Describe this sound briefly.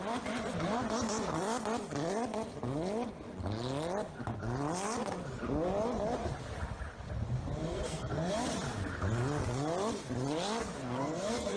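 A performance car's engine revving hard up and down again and again as it is driven around the lot, with a few short sharp noises that may be tyre squeal.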